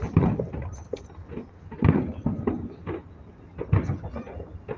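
Fireworks going off, an irregular run of bangs and pops, the loudest about half a second, one second and nearly two seconds in.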